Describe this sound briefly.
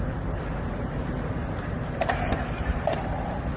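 Battery-powered handheld strapping tool on plastic strapping. First comes a motor whine rising in pitch in two short runs as it tensions the strap.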